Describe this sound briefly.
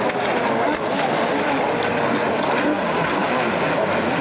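Jet ski engines running at speed on the water, their pitch rising and falling as the machines race and turn, with indistinct voices mixed in.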